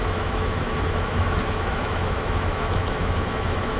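Computer mouse clicking: two quick pairs of clicks about a second and a half apart, over a steady background hiss.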